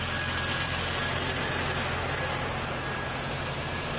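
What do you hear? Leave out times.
A line of antique farm tractors driving past one after another, their engines running steadily. The engine note shifts and swells as each tractor comes by.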